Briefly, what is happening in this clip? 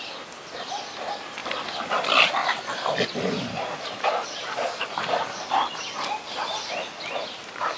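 A pug and a black short-haired dog at play, making a string of short vocal sounds.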